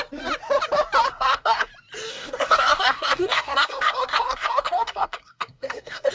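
People laughing hard, giggling and snickering, in spells with a couple of short breaks.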